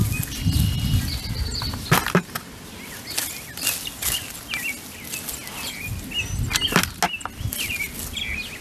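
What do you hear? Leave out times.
A small hand cultivator scratching and digging in mulched soil to pull out weeds and root mats, with a few sharp knocks spread through it. Birds chirp faintly in the background.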